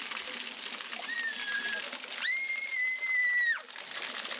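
Two steady whistled notes over a constant hiss: a short one about a second in, then a longer, louder one lasting just over a second.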